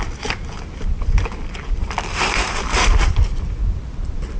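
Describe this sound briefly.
A thick paper book being torn apart by hand, its pages crackling and ripping in two bouts of effort.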